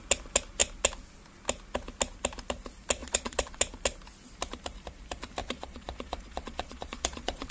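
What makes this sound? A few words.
keyboard spacebar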